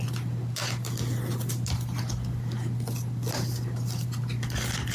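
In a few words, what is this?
card handling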